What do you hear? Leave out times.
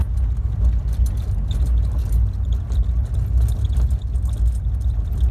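Vehicle driving on a gravel road, heard from inside: a steady low rumble with light rattling and clicking throughout.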